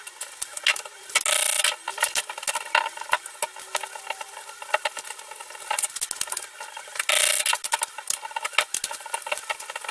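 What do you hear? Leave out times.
Small metal tools clicking, tapping and scraping on a dismantled chainsaw crankcase.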